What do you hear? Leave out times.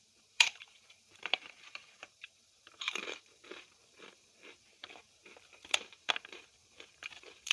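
A person chewing close to the microphone, with sharp crunches of crisp food.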